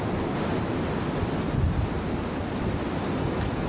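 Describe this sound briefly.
Heavy surf breaking, a loud steady wash of noise, with wind and passing road traffic mixed in.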